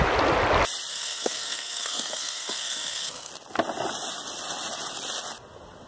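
Rushing shallow river water and wind on the microphone, then, after a cut about half a second in, a steady high hiss with a few faint ticks that fades low near the end.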